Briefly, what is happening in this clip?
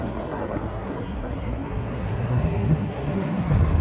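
City street traffic: cars and buses passing on a busy road, swelling and fading as they go by, with wind buffeting the microphone at times.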